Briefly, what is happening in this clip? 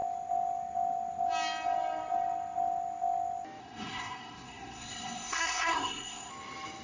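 Horns of several Japanese trains, one clip after another with abrupt cuts between them: steady blasts and several shorter ones.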